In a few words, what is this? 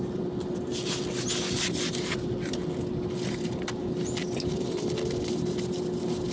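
oil filter pliers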